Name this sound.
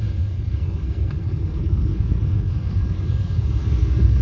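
pickup truck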